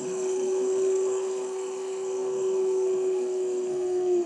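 KitchenAid countertop blender running at a steady high speed, pulverizing blue cheese frozen with liquid nitrogen into a fine powder. Near the end it is switched off, and its hum drops in pitch as the motor spins down.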